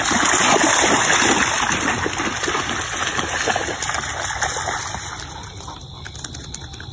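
Labradors wading and splashing through river water, loudest about half a second in and fading away.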